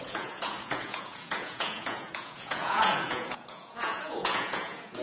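Table tennis multiball drill: plastic ball struck by rubber-faced bats and bouncing on the table in a quick run of sharp clicks, about three a second.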